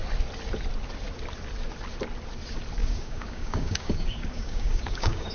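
Wind rumbling on the microphone and water slapping against a bass boat's hull, with a few light knocks.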